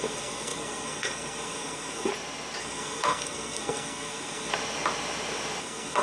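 Sharp, scattered plastic taps and clicks as a container is tapped and scraped out with a silicone spatula over a plastic mixing bowl, over a faint steady hum. The two loudest taps come about a third of the way in and near the end.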